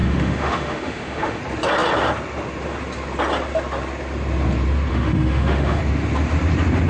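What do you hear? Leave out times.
Atlas Copco HB 4200 hydraulic breaker on a CAT 345B excavator hammering into soft-to-medium-hard limestone, a rapid run of blows with a few short pauses. The excavator's diesel engine runs steadily underneath.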